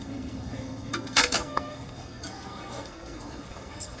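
Several sharp metallic clinks of hand tools against the tractor's diesel engine parts during cylinder head fitting, the loudest two close together about one and a half seconds in.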